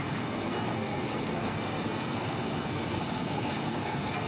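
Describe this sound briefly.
A river car ferry's engine running steadily while under way: a loud, even drone that stays the same level throughout.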